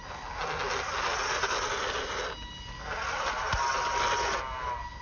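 Plastic toy truck pushed through grass and over dirt: rustling of grass blades and rolling noise from its wheels, in three stretches broken by short pauses.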